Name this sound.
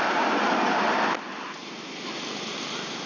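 ambient noise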